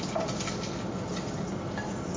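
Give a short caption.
Mushrooms being tipped from a ceramic bowl into a pot of cheese sauce: a few scattered light clinks of dishware, over a steady low hum.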